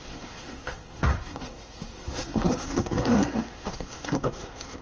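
Hardcover graphic novels being handled and moved about: a single sharp knock about a second in as a book is set down, then rustling and shuffling as the next one is pulled out.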